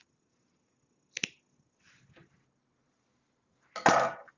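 Scissors snipping through a yarn tail: one sharp click about a second in, with a few faint clicks before it. Near the end there is a louder, brief knock and rustle.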